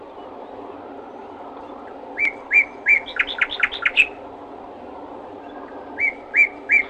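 A songbird singing a short phrase twice: a few spaced chirps followed by a quicker run of higher notes. The second phrase begins near the end. Under it runs a steady low background noise.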